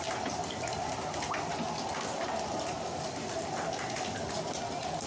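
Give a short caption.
A distant flock of swans calling in a steady, babbling chorus, with scattered sharp clicks throughout.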